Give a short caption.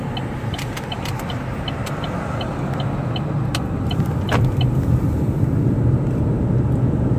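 Steady low rumble of road and engine noise inside a moving car.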